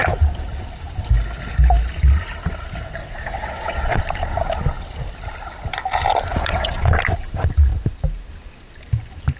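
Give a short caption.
Water sloshing and gurgling around an action camera held at and under the surface of shallow sea water, heard muffled through its waterproof housing.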